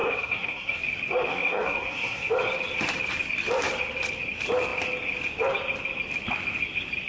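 A dog barking repeatedly, about eight short barks, some in quick pairs, over a steady high-pitched chorus of night insects.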